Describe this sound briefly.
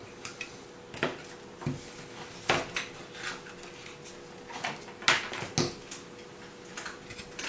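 Scattered light clicks and knocks of hard plastic: a plastic cell-holder battery pack and a four-cell holder being handled and pressed together while being hot-glued, over a faint steady hum.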